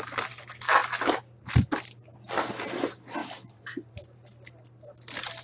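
Foil wrappers of 2018-19 Upper Deck Ice hockey card packs crinkling and rustling in the hands as the box is opened and the packs are handled. There is a short thump about one and a half seconds in as something is set down on the table.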